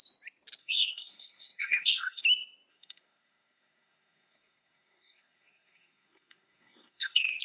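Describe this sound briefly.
Small songbirds singing in three bursts of quick chirps, whistles and trills.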